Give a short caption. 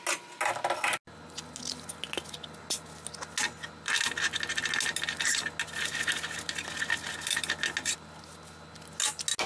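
Metal lathe running and cutting, a carbide insert turning a round part with a steady machine noise.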